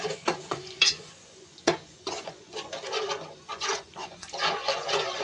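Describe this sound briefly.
Steel slotted spatula stirring and scraping around a kadai in irregular strokes, clicking against the pan, as yogurt is mixed into frying onion masala, with a sizzle beneath.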